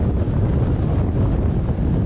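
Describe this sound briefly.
Steady road and wind noise from a moving car, with wind rumbling on the microphone; an even, low-heavy rush with no breaks.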